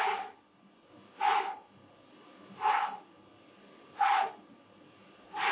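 A person exhaling hard and short in a steady rhythm from exertion during cardio exercise, five breaths about a second and a half apart.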